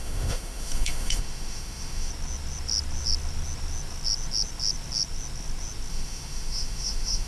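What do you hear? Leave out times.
Crickets chirping in a steady run of short, rapid pulses, over a low hum.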